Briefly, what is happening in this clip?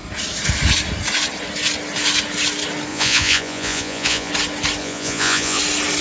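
1969 Electrolux Model 1205 vacuum cleaner running with a steady motor hum, its crevice tool sucking air in uneven surges as it is worked over a leather car seat and carpet.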